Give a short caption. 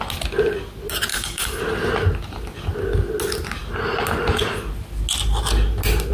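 Small open-ended spanner clicking and scraping on the nut and metal housing of an angle-grinder oscillating-tool adapter as the nut is tightened: scattered light metallic clicks and taps with handling rustle.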